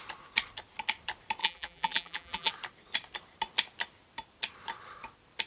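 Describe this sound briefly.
Hydraulic hand crimper being pumped by its handle.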